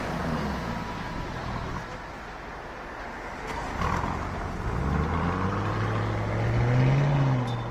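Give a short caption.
Lamborghini Urus twin-turbo V8 engines pulling away and accelerating, the engine note rising in pitch several times over street traffic noise.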